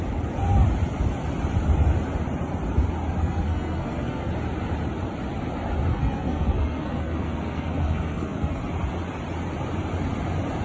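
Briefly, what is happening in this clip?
Ocean surf breaking on a beach, a steady wash of noise, with patchy low rumble underneath.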